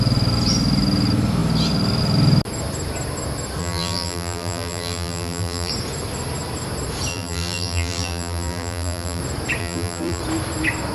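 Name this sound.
insects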